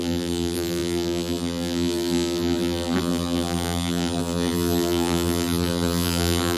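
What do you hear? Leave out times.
Hydraulic scrap metal baler's power unit running: electric motors driving hydraulic pumps, a steady machine hum with a pitched whine that drops out and comes back a few times.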